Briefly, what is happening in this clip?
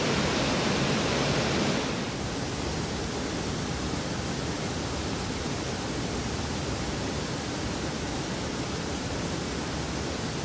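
Waterfall: a brook rushing down over rocks in a steady, unbroken rush of water.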